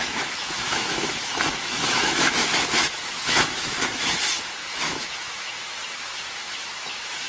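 A woven plastic sack rustling and crinkling as it is handled, in a run of short crackly strokes that stops about four and a half seconds in, leaving a steady faint hiss.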